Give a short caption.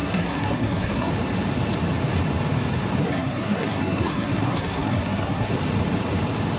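Steady road noise inside a moving car's cabin: a low, even rumble of tyres and engine as the car drives along a street.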